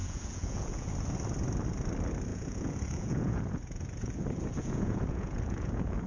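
Wind buffeting the microphone over a motorcycle engine running as the bike rides a rough dirt track, a steady low rumble throughout.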